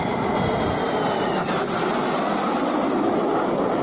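Dassault-Dornier Alpha Jet's twin Larzac turbofans passing by: loud, rushing jet noise with a high whine that falls in pitch as the jet goes past.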